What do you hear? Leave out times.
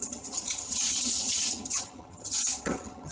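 Plastic film on a diamond painting canvas rustling and crinkling in uneven swells as hands slide over it and turn it.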